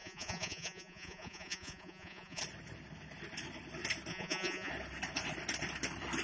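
Tractor-mounted paddy reaper cutting rice stalks: irregular sharp clicks and crackles over a low, steady engine hum, getting louder as the machine comes closer.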